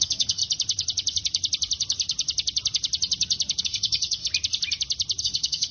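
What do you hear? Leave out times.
A small songbird singing a fast, unbroken trill of sharp, high-pitched repeated notes. This is the rapid 'tembakan' (machine-gun) style used on masteran tapes for training cage songbirds.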